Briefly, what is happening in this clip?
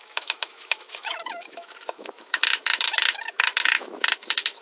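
Large porcelain floor tiles being set.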